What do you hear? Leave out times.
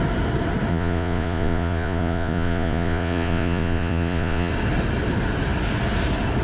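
Suzuki DR650 single-cylinder motorcycle cruising steadily at road speed, the engine's drone mixed with steady wind noise on the microphone.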